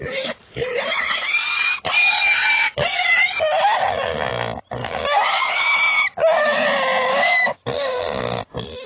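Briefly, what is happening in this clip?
A wild boar caught in a trap squealing.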